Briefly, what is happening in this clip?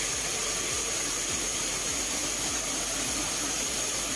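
Steady rushing of a wide, multi-tiered waterfall, Tinuy-an Falls, pouring over its rock ledges.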